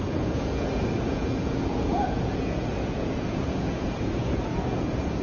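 Steady background din of a machinery trade-fair hall: a low, even rumble of running machines and ventilation, with faint distant voices mixed in.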